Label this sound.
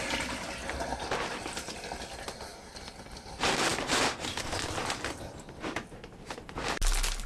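draining water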